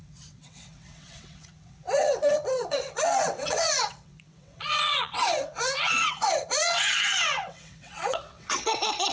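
Babies laughing in repeated high-pitched bursts, starting about one and a half seconds in. Near the end, a man and a small child laugh in quick bursts.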